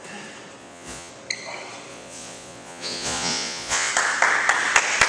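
A medicine ball landing and bouncing on a concrete gym floor, a quick run of loud thuds in the second half, with a sharp squeak before them and players shouting.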